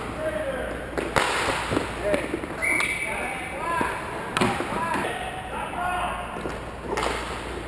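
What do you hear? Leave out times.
Inline roller hockey play in a large indoor rink: repeated sharp knocks from sticks, the puck and players hitting the boards and goal, with indistinct shouts from players.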